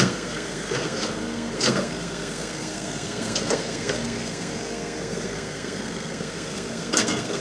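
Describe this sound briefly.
Hitachi EX60 mini excavator's diesel engine running steadily while it digs.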